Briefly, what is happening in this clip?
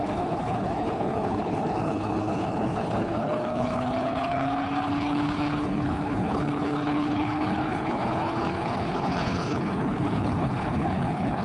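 Kawasaki Versys 1000's inline-four engine running under way, its pitch slowly rising and falling with the throttle, over a steady rush of wind and road noise.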